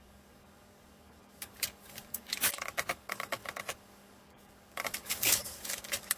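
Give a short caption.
Thin wooden model-kit parts clicking and clattering as they are picked up and handled on a workbench, in three quick bunches of light taps.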